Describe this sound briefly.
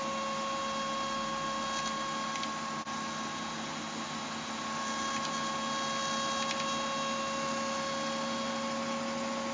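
Motor-driven disc of magnets spinning at full speed, giving a steady mechanical whine.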